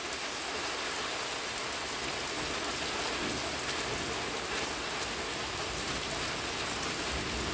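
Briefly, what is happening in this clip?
Steady rain falling, an even hiss with a few louder drips and taps, growing a little heavier later on.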